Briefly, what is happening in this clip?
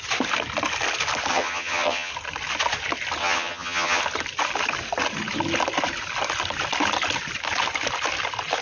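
A dry, dusty lump crumbled and squeezed by hand in a tub of water: gritty crackling and crumbling with sloshing and splashing water.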